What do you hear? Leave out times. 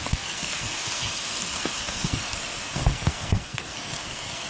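Squid stir-frying in a wok with red pepper paste: a steady sizzle, with a wooden spoon clacking and scraping against the pan many times.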